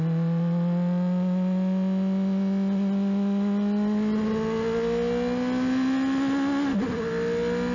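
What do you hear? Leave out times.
Formula 1 car's engine heard from the cockpit at moderate revs.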